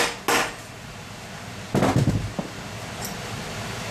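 Two sharp hammer blows on the steel top of an electric water heater, struck to free the brass fitting, each ringing briefly. About two seconds in comes a short, loud burst of metal clattering.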